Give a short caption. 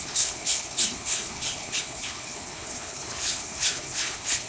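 Lord Tech safety razor with a PermaSharp blade scraping through a day's stubble under shave-soap lather.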